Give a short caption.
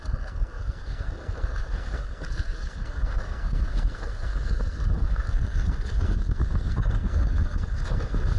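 Wind buffeting the microphone on a kayak in choppy water, with waves slapping and splashing against the hull.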